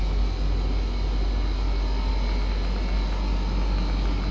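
Steady low rumble with a faint hiss and a few faint steady hum tones, even throughout with no distinct events.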